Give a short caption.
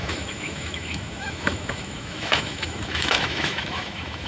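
A large knife chopping into the husk of a young green coconut (buko).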